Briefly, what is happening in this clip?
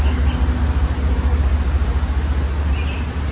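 Wind buffeting the microphone, a low rumble that rises and falls in quick gusts, with faint bird chirps now and then.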